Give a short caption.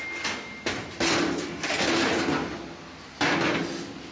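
Steel sheet-metal panel clanging and rattling against the car body as it is wrestled into place, in several loud bangs that each carry on briefly.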